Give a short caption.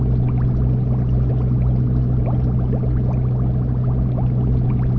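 Aquarium filter and air pump running: a steady low hum with constant fine bubbling and tiny popping ticks of water.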